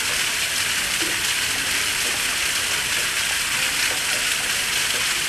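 Waterfall, water falling and splashing in a steady, even rush with no change in level.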